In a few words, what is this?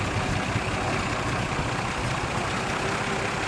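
car engine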